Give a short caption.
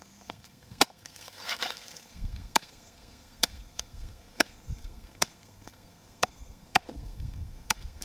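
Large knife chopping a raw chicken into pieces on a round wooden chopping board: a dozen or so sharp chops at an uneven pace.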